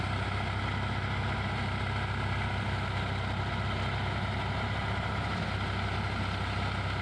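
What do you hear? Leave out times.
Tractor engine driving a Harnam threshing machine, running steadily under load with a low hum and a whine from the machine.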